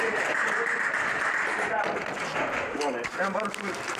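Indistinct voices over a busy noisy background, with a few sharp clicks close together near the end.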